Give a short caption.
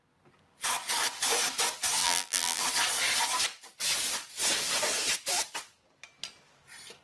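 Compressed-air blow gun with a long nozzle blasting into a threaded bolt hole in a cast-iron hub, blowing rust and grit out of the freshly cleaned threads.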